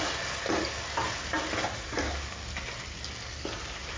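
Wooden spatula stirring raw chicken pieces into a thick sizzling masala in a pressure cooker, scraping strokes against the pot about twice a second in the first half and more sparsely later, over a steady frying sizzle.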